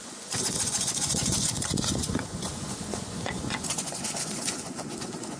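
Hands scraping and scooping dry soil and dead leaves out of a dug earthen hollow: a crackling rustle with scattered sharp clicks and a few louder knocks. A single sharp knock comes just before the scraping starts.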